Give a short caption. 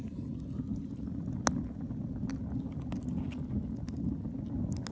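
A wood fire burning in a Dakota fire hole, heard from down inside the air-intake tunnel: a steady low rumble with scattered sharp crackles from the burning wood.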